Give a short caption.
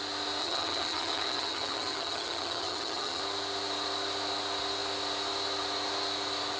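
Bosch EasyAquatak 120 electric pressure washer running steadily with a hum and a high whine while its pump fills with water.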